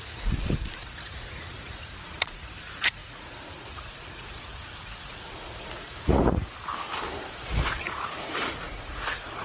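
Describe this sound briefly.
Steady hiss of rain falling on a pond.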